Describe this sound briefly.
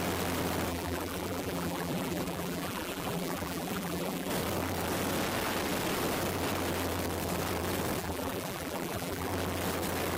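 Hexacopter's electric motors and propellers running at a steady hum, with the pitch shifting slightly now and then, heard close up with rushing wind on the microphone.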